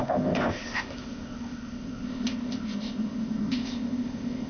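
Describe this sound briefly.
Hands handling small parts inside an opened ThinkPad X230 laptop.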